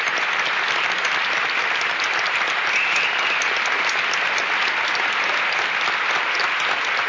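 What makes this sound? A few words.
applause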